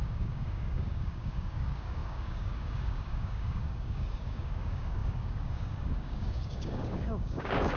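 Wind buffeting the microphone of a helmet-mounted camera on a moving bicycle: a steady, loud low rumble. Near the end, a brief louder sound with shifting pitch rises over it.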